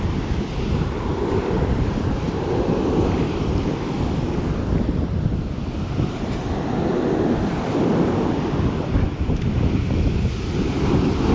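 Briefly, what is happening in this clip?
Wind buffeting the microphone over the continuous wash of breaking ocean surf.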